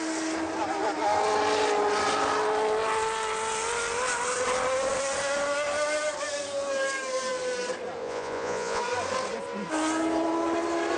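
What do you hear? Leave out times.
Several 1992 Formula One car engines heard at once around the circuit, their high-pitched notes rising and falling continuously as the cars brake and accelerate.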